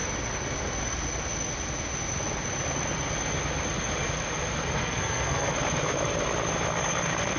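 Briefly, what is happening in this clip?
Sikorsky S-64F Skycrane heavy-lift helicopter: a steady high turbine whine over rotor noise, growing louder as it approaches.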